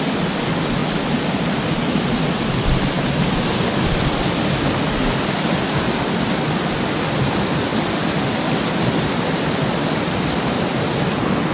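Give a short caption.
A small mountain stream rushing over rocks and a little cascade: a steady rush of water.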